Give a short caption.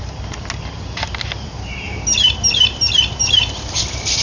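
Songbirds calling outdoors.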